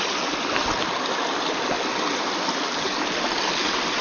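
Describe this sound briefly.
Small rocky mountain creek flowing over stones.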